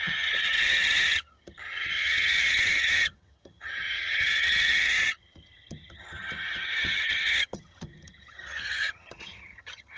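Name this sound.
barn owl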